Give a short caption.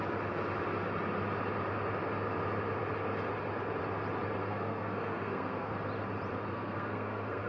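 EH200 electric locomotive moving with tank wagons during shunting: a steady running noise with a low, even hum throughout.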